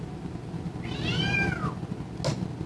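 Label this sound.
kitten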